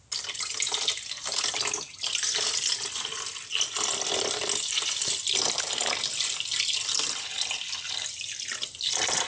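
Liquid poured in a steady stream from a plastic jug into a part-filled plastic tub, splashing into the liquid already there. It starts suddenly about half a second in and cuts off sharply near the end.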